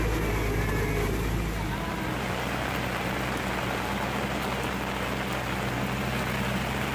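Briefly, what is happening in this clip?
Heavy diesel engine of an excavator running with a steady low drone.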